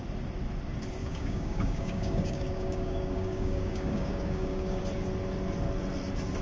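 JNR 185 series electric train running at speed, heard from inside the car: a steady rumble of wheels on rail with a faint steady whine and a few light ticks.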